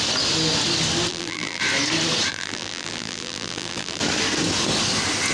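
Steady rain falling on clay-tiled roofs and a wet street, an even hiss, with a few brief faint calls over it in the first half.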